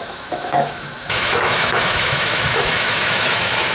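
Eggs knocking lightly against a metal saucepan as they are set in it, then, a little over a second in, a steady sizzle of tomato stew frying in a pot on the stove, with a few light knocks in it.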